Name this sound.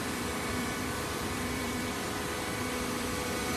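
baler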